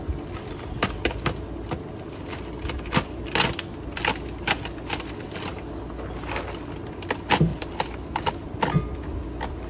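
Irregular light clicks and knocks of packed sawmill parts being handled and shifted inside a wooden shipping crate, with a few louder knocks about three and a half and seven and a half seconds in.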